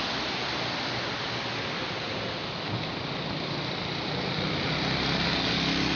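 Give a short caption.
Steady rush of the Kunhar River's fast, turbulent water.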